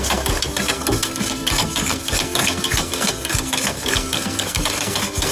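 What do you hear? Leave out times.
Wire whisk beating custard cream in a copper pot: rapid, continuous clicking and scraping of the wires against the pot.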